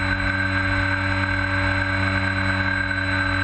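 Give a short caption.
Onboard sound of a radio-controlled T-28 Trojan model plane's motor and propeller running steadily, with a rough rumble of wheels on asphalt during the takeoff roll.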